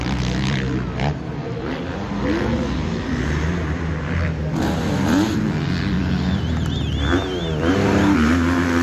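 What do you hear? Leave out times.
Several motocross bikes racing on the track, their engines revving up and down through gear changes as they pass.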